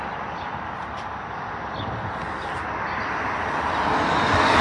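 Road traffic passing: a car's tyre noise fades away, then another vehicle approaches and grows louder near the end.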